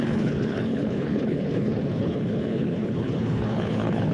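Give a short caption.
Motor scooter engines running on the move in a group ride, close to the microphone, with rushing wind noise; the engine pitch rises and falls several times as the rider and nearby scooters speed up and slow down.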